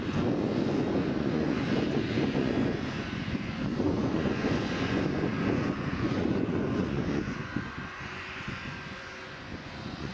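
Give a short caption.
New Holland tractor fitted with a flail hedge cutter, its engine running steadily as it drives across the field.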